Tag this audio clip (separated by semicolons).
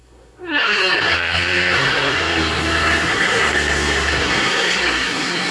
Open; Close; door